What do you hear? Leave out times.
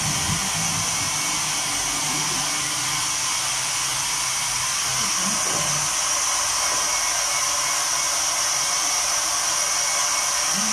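Handheld hot-air dryer blowing steadily with an even high hiss, drying water-based ink on a freshly printed nylon umbrella panel.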